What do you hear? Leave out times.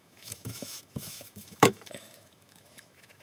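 Stiff card stock handled, rubbed and slid on a cutting mat, with a scattering of sharp knocks and taps as the card and glue bottles are set down.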